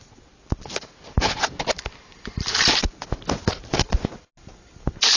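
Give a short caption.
Irregular taps, knocks and rustles of a phone being handled and its touchscreen tapped close to its microphone.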